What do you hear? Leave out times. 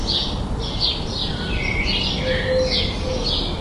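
Songbirds singing and chirping.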